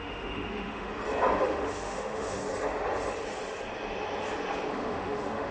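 TCDD E32000 Marmaray electric commuter train pulling into the platform, its running noise building as it passes close by. Several brief high-pitched wheel squeals come from about one and a half seconds in.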